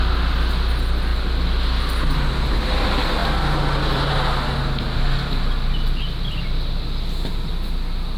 樂合里, Yuli Township - In front of the convenience store
In front of the convenience store, Birds singing, Traffic Sound
Hualien County, Taiwan, 9 October, ~07:00